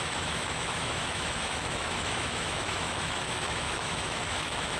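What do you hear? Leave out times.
Steady rain falling, an even hiss throughout.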